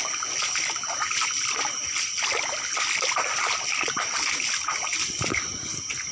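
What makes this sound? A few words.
footsteps in water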